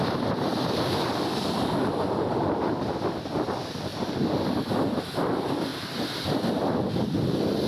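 Strong wind buffeting the microphone over the rushing wash of rough surf breaking on the shore, a continuous loud noise that rises and falls unevenly.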